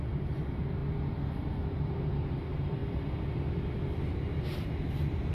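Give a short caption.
Steady low rumble of a ship's machinery.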